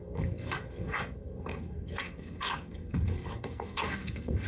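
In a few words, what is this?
mortar and pestle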